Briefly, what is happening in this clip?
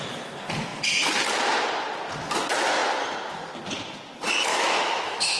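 Squash rally.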